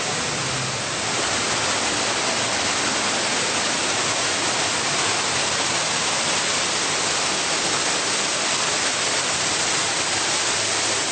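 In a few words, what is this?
rushing noise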